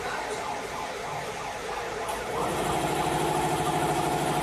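Running machinery of a rotating self-control amusement ride: a dense mechanical noise, joined about two and a half seconds in by a louder, steady motor hum with several even tones.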